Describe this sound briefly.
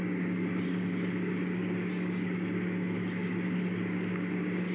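Small birds chirping a few times, with two short rising whistles, over a steady low hum.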